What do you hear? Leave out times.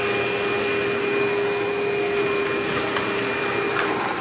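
Upright vacuum cleaner running steadily with a constant motor whine as it is pushed over a carpet doormat, with scattered sharp clicks and crunches of grit being picked up.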